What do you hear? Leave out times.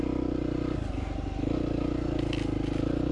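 Yamaha WR250R's 250 cc single-cylinder engine running hard under load, pushing the dual-sport bike through deep, soft sand.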